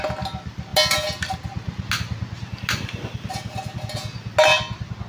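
Metal cookware clinking: four sharp knocks, each with a brief ringing tone, about a second in, near two and three seconds, and loudest near the end, as a pot is handled on a portable gas stove. A low, steady throbbing hum runs underneath.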